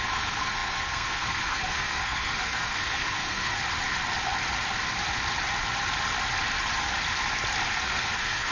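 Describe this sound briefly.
Tiered indoor rain fountain running: many thin streams of water falling from shelf to shelf into its basin, a steady, soft sound like gentle rain.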